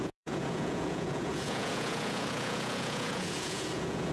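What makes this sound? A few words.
rotary cannon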